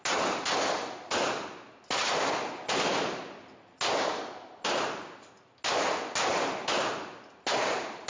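A semi-automatic pistol fired in a steady string on an indoor range: about fourteen shots at an uneven pace of one every half second to a second, each followed by a short ringing echo off the range walls.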